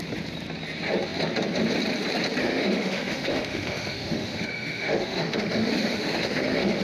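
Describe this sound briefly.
Bulldozer working, pushing rock and dirt.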